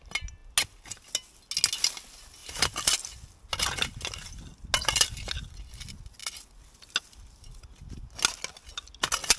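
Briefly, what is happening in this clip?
Old glass bottles and broken glass clinking and scraping against each other as they are picked through, in irregular bursts of sharp clinks.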